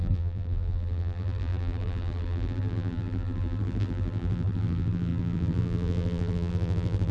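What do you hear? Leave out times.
Motorcycle engine running while riding along a dirt road, with wind noise on the microphone.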